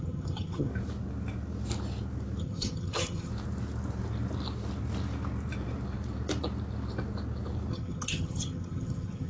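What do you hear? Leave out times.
Close-miked chewing and mouth smacks of a person eating stewed chicken with her fingers, with scattered sharp wet clicks.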